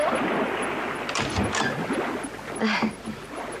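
Two quick knocks on a door, about one and a half seconds in, over a steady background wash of sea surf; a softer sound follows about three seconds in.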